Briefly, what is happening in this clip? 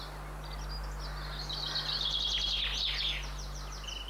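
Barn swallows twittering.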